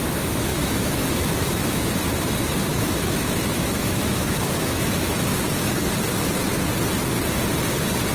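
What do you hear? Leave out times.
Hot-air balloon's propane burner firing in one long, steady blast of rushing noise.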